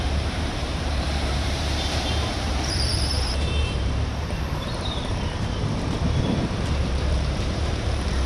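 Steady traffic noise of vehicles driving through a flooded street, with a constant wash of water and a heavy low rumble.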